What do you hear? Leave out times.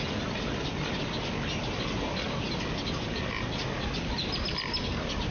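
Marsh chorus of frogs calling.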